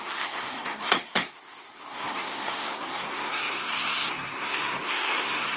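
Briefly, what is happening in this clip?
Small Diwali firecrackers going off one at a time with sharp bangs.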